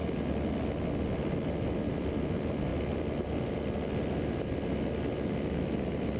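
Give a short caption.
Paramotor engine and propeller running at a steady pitch, mixed with heavy wind rush on the microphone in flight.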